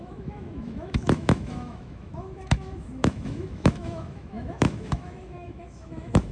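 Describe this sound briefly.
Aerial firework shells bursting one after another in a continuous display.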